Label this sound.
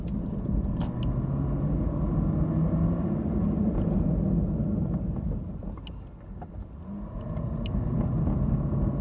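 vehicle engine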